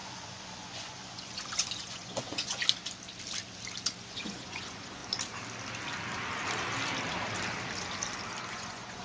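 Mouth and hand sounds of eating grilled quail: scattered small clicks and smacks of chewing in the first half. About five and a half seconds in, a soft rushing noise swells and fades over a steady low hum.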